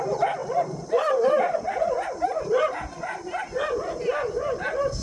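Dogs yelping and barking in quick, overlapping runs of short calls, about three a second.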